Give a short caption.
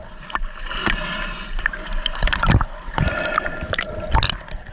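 Underwater sound heard through an action camera's housing: a steady crackle of sharp, irregular clicks.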